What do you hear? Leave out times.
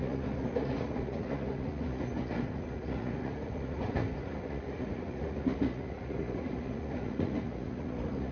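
Joshin Electric Railway electric train heard from inside the car while running: a steady motor and gear hum with wheels clicking over rail joints.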